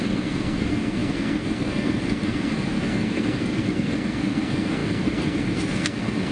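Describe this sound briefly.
Steady cabin noise inside a Boeing 777-300ER rolling out along the runway after landing: a deep, even rumble of the GE90 engines and the wheels on the runway, with a faint steady whine above it.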